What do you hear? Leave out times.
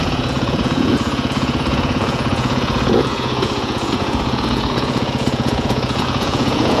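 KTM enduro dirt bike engine running at low trail speed, its pitch rising and falling with the throttle, over a steady rush of wind and rattle from the rough dirt track, with a few sharp knocks.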